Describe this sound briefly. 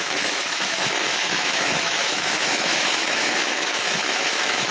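Consumer-grade firework cake on the ground firing in rapid succession.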